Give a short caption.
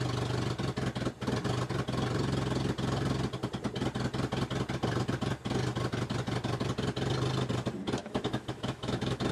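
Ford Cortina MK3's carburetted four-cylinder engine idling steadily at about 1,000 rpm.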